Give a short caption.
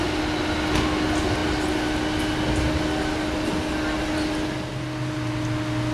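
Electric train running with a steady electrical hum and blower noise.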